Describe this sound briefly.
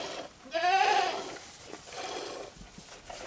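Domestic goats bleating, about six calls spread through the stretch, some long and quavering.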